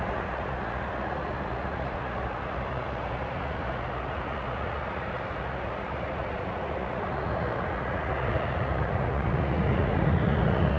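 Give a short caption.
CFM56 turbofan engines of an Airbus A320 at takeoff thrust as the airliner lifts off and climbs out.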